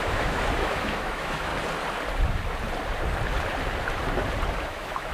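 Waterfront ambience: a steady hiss of wind and water, with uneven low gusts of wind buffeting the microphone.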